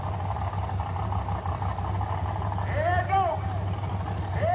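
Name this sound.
car engine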